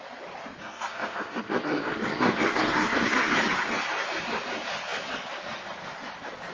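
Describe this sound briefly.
Freight train's coal hopper cars rolling past, with a steady clatter and rumble of steel wheels on the rails.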